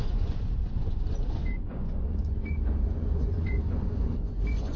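Steady low rumble of a moving passenger bus, heard from inside the cabin. A short high beep sounds about once a second from the second second on.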